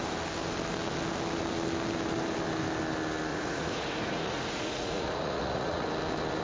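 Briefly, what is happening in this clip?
Nitro glow engine of a 120-size RC sport plane running steadily in flight, heard from a camera mounted right beside it, its pitch wavering as the plane manoeuvres. Wind and propeller rush over the camera rises and falls.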